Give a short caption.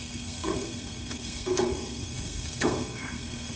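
Food sizzling as it cooks, tomatoes and chiles charring for salsa, under a steady faint hum. Several sharp clicks and clatters of utensils come through it.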